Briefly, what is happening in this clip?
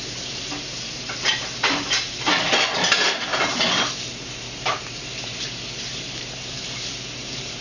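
A baby feeding herself soft, saucy food with her hands: wet smacking and squishing from her mouth and fingers.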